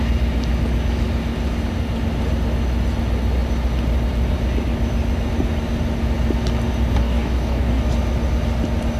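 EMD F40PH-2 diesel locomotive with its 16-cylinder two-stroke engine idling, a steady low rumble with a constant hum above it.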